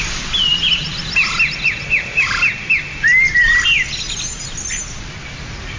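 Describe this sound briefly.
Several birds chirping, trilling and whistling over a steady low background noise.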